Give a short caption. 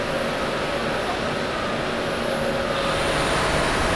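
Jet airliner engine noise, a steady rumble from an ANA Boeing 777 climbing away after takeoff.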